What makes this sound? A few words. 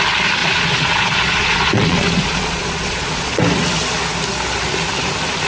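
frying meat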